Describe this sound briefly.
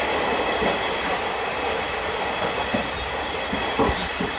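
KiHa 100 diesel railcar running, heard from inside its cab: a steady rumble of diesel engine and wheels on rail, with a set of steady high whining tones and occasional short clacks from the rail joints.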